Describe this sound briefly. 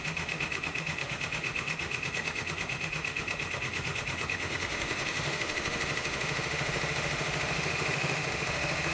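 Brother PR-620 six-needle embroidery machine stitching at speed: a rapid, even rattle of needle strokes that runs steadily without a break.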